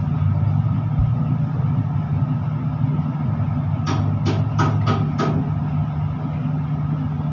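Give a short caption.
Steady low machinery hum inside a tower crane's operator cab, with irregular sharp clicks and knocks, several coming in quick bunches.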